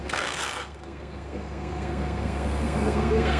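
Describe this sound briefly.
Handheld surgical power tool run in short bursts during removal of a metal Nuss bar from the chest, over a steady low hum.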